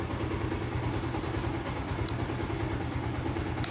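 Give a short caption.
Motorcycle engine idling steadily, with a few faint light clicks over it.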